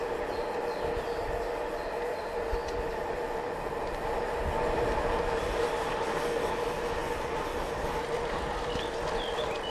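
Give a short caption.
Canyon gravel bike rolling steadily on a smooth paved path: an even tyre hum with wind rumble on the camera microphone.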